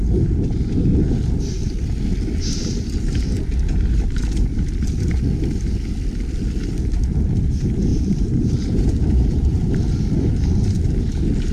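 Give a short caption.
Mountain bike riding down forest singletrack: a steady low rumble of tyres and wind on the microphone, with scattered rattles and clicks from the bike over the rough ground.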